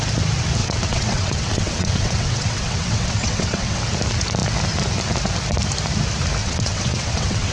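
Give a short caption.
Heavy rain falling steadily, a constant hiss broken by many scattered sharp taps of drops striking close by.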